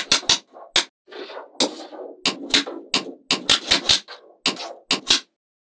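Small neodymium magnetic balls snapping together with sharp clicks, about fifteen in an irregular series, some in quick runs, with soft rustling of the balls being handled between them.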